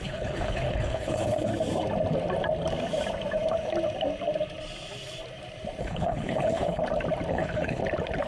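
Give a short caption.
Underwater sound heard through a GoPro housing: the low, surging rumble of a scuba diver's exhaled regulator bubbles, over a steady hum, with a few short clicks.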